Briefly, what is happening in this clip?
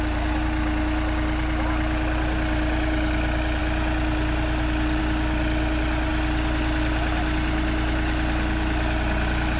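New Holland 3630 TX Plus tractor's three-cylinder diesel engine running steadily under load at about 1700 rpm, pulling a disc harrow through ploughed soil. The pitch holds even throughout.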